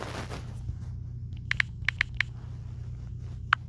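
Short, sharp clicks of typing on a keyboard: a quick run of about six keystrokes a little under two seconds in, then a single click near the end, over a steady low hum.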